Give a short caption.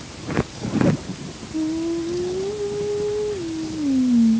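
A couple of short handling knocks.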